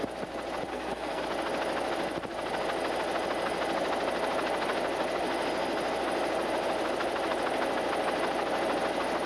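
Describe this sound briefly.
Steady engine drone of the aircraft filming the flood damage, heard from inside the aircraft. It gets a little louder.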